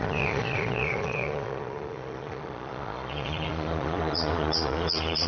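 Northern mockingbird singing in short repeated phrases: four down-slurred whistles, then a buzzy phrase past the middle, then five quick higher notes near the end, over a steady low hum.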